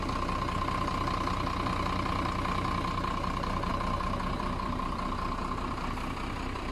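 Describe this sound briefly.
Sinotruk HOWO dump truck's 371-hp diesel engine running steadily.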